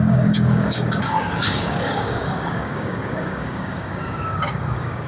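A metal ladle clinks and scrapes against an aluminium wok as noodles and broth are scooped onto plates. There are a few sharp clinks in the first two seconds and a couple more near the end, over a steady low background rumble.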